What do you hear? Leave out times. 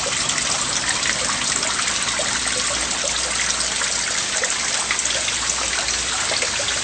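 Steady trickle of water splashing into a garden fish pond.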